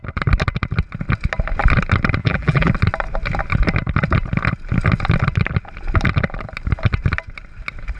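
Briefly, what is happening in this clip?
Downhill mountain bike riding fast over a bumpy dirt trail: a steady rushing noise with constant rattling and irregular knocks as the bike hits roots and bumps.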